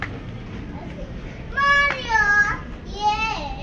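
A young child's high-pitched voice calling or squealing, two loud gliding cries about two and three and a half seconds in, over steady background hubbub of a shop.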